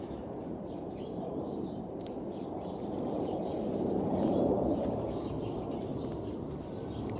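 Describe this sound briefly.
Cats crunching dry kibble from a plastic tub, in quick scattered small crunches, over a steady low outdoor background sound that swells and fades a few times.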